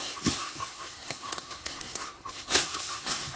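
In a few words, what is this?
chopping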